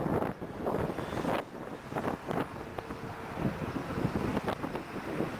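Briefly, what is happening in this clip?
Road traffic on a busy city street: cars and motor scooters passing.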